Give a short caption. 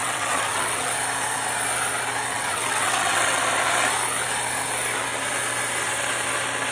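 Handheld gas soldering torch burning with a steady hiss while it heats a copper sweat fitting so the solder flows into the joint.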